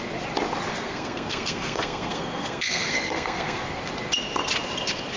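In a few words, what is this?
tennis rally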